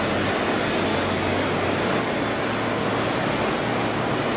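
Steady jet noise from a Boeing 777-300ER's two GE90 turbofan engines as the airliner flares and touches down on the runway.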